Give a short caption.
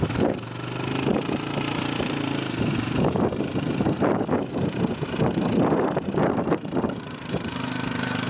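4x4 ATV engine working under load as the quad climbs a steep slope, its note strengthening and easing off several times.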